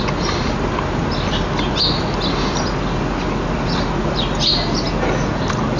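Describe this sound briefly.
Small birds chirping in short, scattered calls over a steady background hiss.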